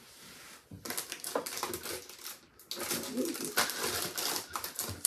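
Lash inventory packaging being handled and sorted by hand: quick crackly rustling and light clicks, starting about a second in, with a short pause near the middle.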